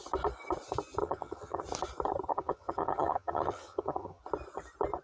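Close, muffled rustling and crackling, many irregular clicks a second, from a carried camera on a walk through grass and scrub.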